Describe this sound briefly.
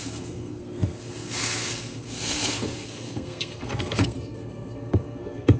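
Rustling and scraping of fabric against the phone's microphone, in irregular bursts over a steady low hum.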